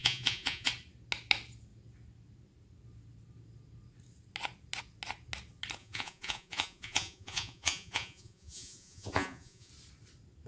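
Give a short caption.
Kitchen knife cutting fresh produce on a cutting board.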